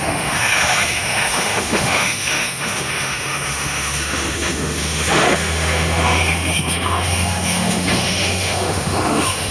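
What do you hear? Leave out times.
Pressure washer running.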